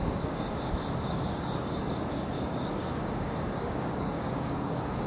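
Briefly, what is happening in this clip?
Night insects chirping steadily in several high-pitched bands.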